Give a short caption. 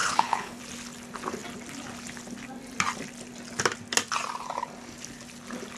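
Spaghetti coated in creamy cream-of-chicken sauce and cheese being stirred and tossed in a large metal pot with a spatula: irregular wet squelches and small clicks. A steady low hum runs underneath.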